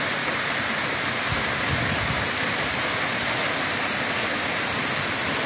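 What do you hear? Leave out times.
Waterfall pouring over rock close by: a steady, dense rush of falling water.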